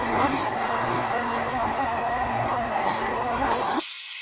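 Anet ET4 3D printer running a print: steady fan and stepper-motor noise with thin whining tones that come and go as the print head moves. Near the end it cuts off suddenly to a faint hiss.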